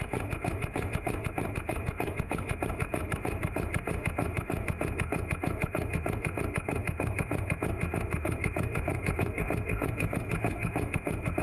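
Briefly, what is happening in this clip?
A motor running steadily with an even, fast pulsing beat that does not change.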